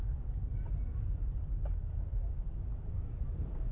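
Steady low rumble of wind buffeting the microphone, with faint voices in the background.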